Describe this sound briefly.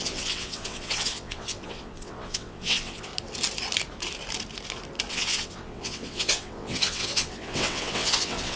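Small plastic bags of diamond-painting drills and clear plastic wrapping crinkling and rustling as they are handled, an irregular run of crackles throughout.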